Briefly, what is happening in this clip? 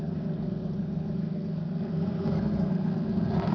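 VAZ 2110 inline-four engine running through a straight-through exhaust muffler.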